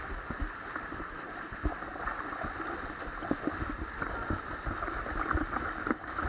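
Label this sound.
waterfall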